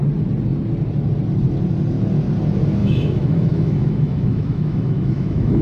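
Steady low background rumble, with a brief faint high-pitched chirp about three seconds in.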